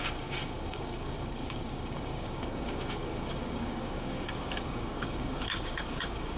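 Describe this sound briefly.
A few sharp clicks and taps over a steady low hiss inside a car.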